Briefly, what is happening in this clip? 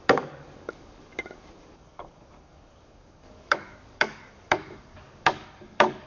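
A hammer striking a wooden block held against a metal tube, driving the tube into a drilled hole through a wooden beam. Sharp wooden knocks come in runs of several quick blows with short pauses between the runs.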